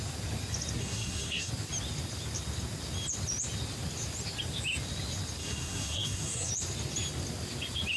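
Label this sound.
dove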